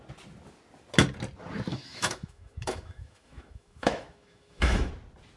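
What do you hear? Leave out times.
A door opening and shutting amid footsteps: a string of separate knocks and thumps.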